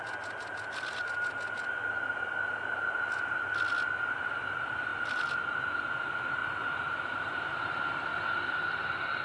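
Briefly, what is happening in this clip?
Boeing B-52 Stratofortress on landing rollout: the steady rush and whine of its eight TF33 turbofan engines at low power. The whine sinks slowly in pitch.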